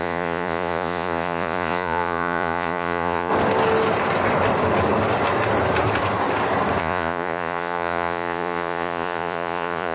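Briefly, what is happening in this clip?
Ride-on 5-inch gauge miniature train running along its track, heard from one of its riding cars: a steady rumble of wheels with scattered clicks over the rail joints.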